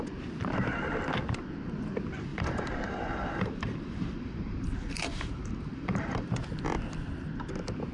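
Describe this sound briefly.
Scattered light clicks and a few sharper knocks from fishing tackle handled on a boat, over a low steady rumble.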